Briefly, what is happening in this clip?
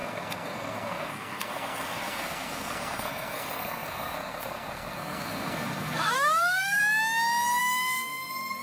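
A 1990s Spartan fire engine's engine running as the truck pulls out.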